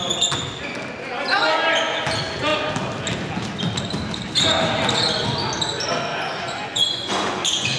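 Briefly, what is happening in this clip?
Live indoor basketball game in a large, echoing gym: the ball bouncing on the hardwood, sneakers squeaking and players' indistinct voices calling out, running throughout.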